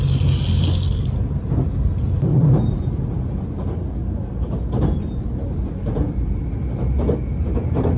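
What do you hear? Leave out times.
Cabin noise of a JR HC85 hybrid limited express train running: a steady low rumble.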